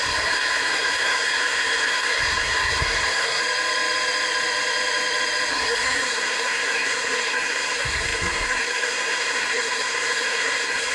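Peristaltic oil pump driven by a geared 12-volt motor running: a steady, high-pitched gear whine that cuts off suddenly at the end. The noise comes from the pump's gearbox, which the owner says sounded awful, as if it was about to seize up.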